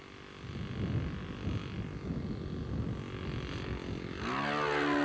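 Radio-controlled model airplane's two-stroke glow engine passing low and close. Wind rumbles on the microphone at first; then, about four seconds in, the engine's pitched note swells in, rises briefly and holds steady.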